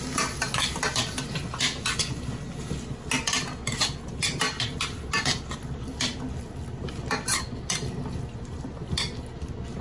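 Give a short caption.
Metal spoon stirring diced potatoes and onions in a stainless steel saucepan, with many sharp clinks and scrapes against the pan, over a steady sizzle of frying.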